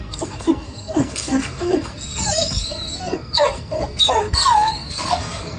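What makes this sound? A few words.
monkey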